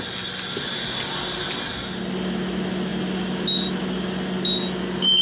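Building fire alarm sounders: a high-pitched hiss cuts off about two seconds in, leaving a low hum. Two short high beeps follow, then a steady, high-pitched alarm tone starts near the end as the notification circuit sounds again.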